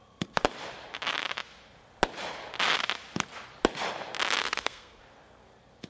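Phantom Walloping Warheads Premier firework cake firing: sharp reports from launches and breaks, with three half-second spells of crackling from the shells' crackle effects.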